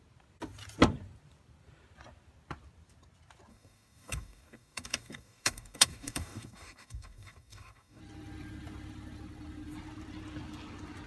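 Clicks and knocks inside a Ford Flex as a seat belt is buckled, then, from about eight seconds in, the steady hum of the Ford Flex's engine running.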